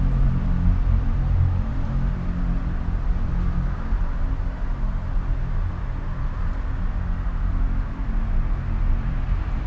Utena, Lithuania, in empty tube
small omni mics in an empty tube..resonances of the near traffic.